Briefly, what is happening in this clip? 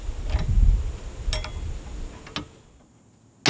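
Hand tools at work on a rusty Manley mechanical floor jack on a wooden bench.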